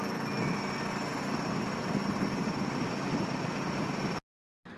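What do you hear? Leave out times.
Steady street noise with an engine running, low hum plus a thin high whine.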